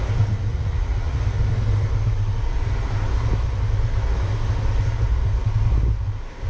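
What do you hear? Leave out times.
Electric hand mixer running steadily, its beaters whisking a thick egg mixture in a stainless steel bowl.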